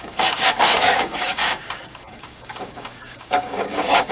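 Cloth rag rubbing inside a machinist's tool chest, wiping dusty, greasy buildup off the drawer guides. It comes in two spells of quick back-and-forth strokes, the first about half a second in and the second near the end.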